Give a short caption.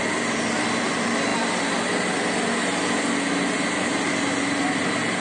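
Machinery of a plastic granule recycling line running: a loud, steady mechanical noise that does not change.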